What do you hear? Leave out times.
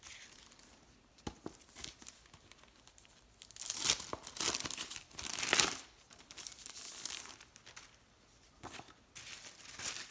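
Unboxing a taped cardboard mailer box.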